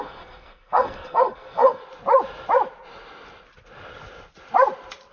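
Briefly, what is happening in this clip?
Hunting dogs barking in quick, repeated runs with short pauses, baying at a wild boar they have brought to a stop.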